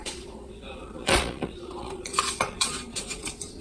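Small kitchen handling sounds of a plastic bowl of shaved ice and a plastic spoon: one sharp knock just over a second in, then a run of light clicks and taps.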